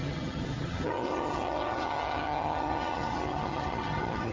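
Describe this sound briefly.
Diesel freight locomotive's multi-chime air horn blowing the grade-crossing signal as the train approaches. After a short, fainter first blast, it gives two long blasts, a short and a long, each louder than the last.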